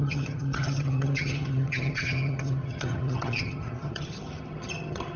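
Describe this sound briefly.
Pickleball rally: paddles popping against the plastic ball.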